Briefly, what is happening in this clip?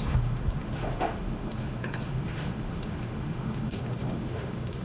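Scattered light clicks and taps of a metal spoon and chopsticks against lacquer and ceramic tableware.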